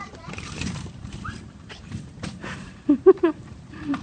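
Three quick bursts of laughter a little after three seconds in, the loudest sound here. Under them is a low, steady rumble with a few light clicks, fitting a child's kick scooter rolling on rough concrete.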